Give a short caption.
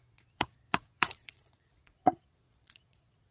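Kindling being split from a block of wood on a wooden chopping stump.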